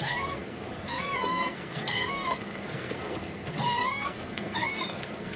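Kitten mewing: five short, high-pitched mews, each rising then falling in pitch, spaced about a second apart. A split second of louder whining cuts off abruptly at the very start.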